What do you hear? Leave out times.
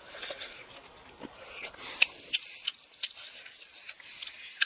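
Close-up mouth sounds of a person eating cooked chicken heads and rice by hand.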